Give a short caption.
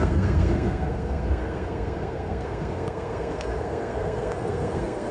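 A train running along the track, heard from inside the car: a steady rumble of wheels and carriage.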